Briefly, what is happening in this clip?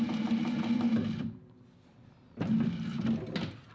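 Techsew 2750 Pro cylinder arm sewing machine stitching through leather at a steady speed, a motor hum under a fast, even stitch rhythm.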